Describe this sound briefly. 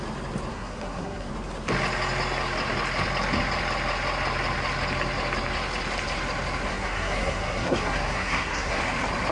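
Pickup truck engine running, heard from inside the cab, as the truck moves off slowly towing a dump trailer, with road and cab noise.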